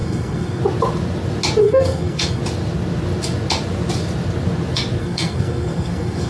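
Chicken's beak pecking food out of a plastic cup: short, sharp, irregular taps, about a dozen in all. A couple of brief soft chicken calls in the first two seconds.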